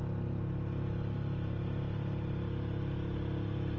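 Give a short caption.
Small Honda four-stroke outboard motor running steadily at cruising throttle, pushing a small boat along at an even, unchanging pitch.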